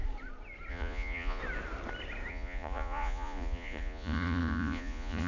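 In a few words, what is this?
cat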